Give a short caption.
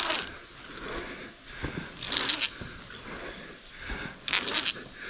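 Rope ascent.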